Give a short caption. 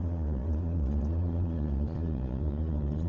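Steady road and engine noise inside a moving car's cabin.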